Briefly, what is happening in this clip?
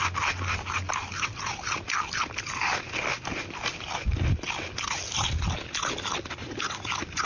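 Packed freezer frost being bitten and chewed: a steady run of crisp crunching crackles.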